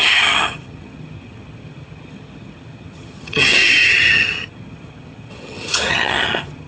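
A man gasping and breathing hard as he jolts awake from a nightmare. There are three loud breaths; the first two open with a falling voiced gasp, and the last is shorter.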